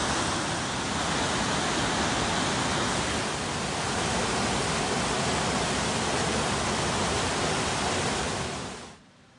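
Whitewater of a mountain river cascading over boulders: a steady, loud rushing that cuts off abruptly near the end.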